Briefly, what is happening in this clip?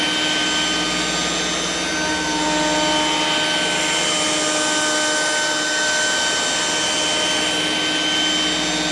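Vacuum cleaner running at full speed: a steady whine over rushing air.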